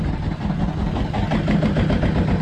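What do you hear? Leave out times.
Wooden fishing boat's engine running steadily at low speed, a fast even chug, as the boat is driven after a hooked fish.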